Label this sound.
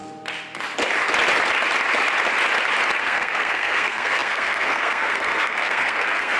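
applause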